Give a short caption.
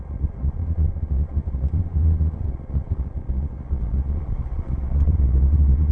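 Cessna 172's four-cylinder piston engine and propeller running at low taxi power, heard from inside the cabin.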